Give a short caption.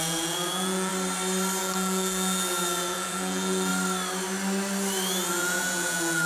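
Micro RC helicopter's small electric motors and rotors running with a high-pitched whine whose pitch wavers up and down as the throttle changes.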